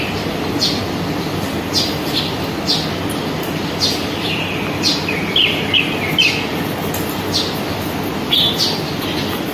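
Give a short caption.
Small birds chirping: quick runs of short, high notes come again and again, some clusters of several notes close together. Under them is a steady low background noise.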